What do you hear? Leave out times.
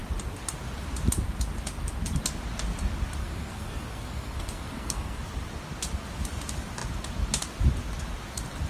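Wood fire crackling, with sparse, irregular sharp pops and snaps over a low rumble.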